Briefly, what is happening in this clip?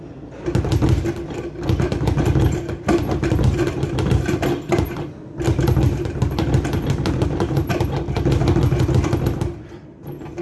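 Speed bag being punched in fast runs, rattling against its wooden rebound platform in a rapid drumming rhythm.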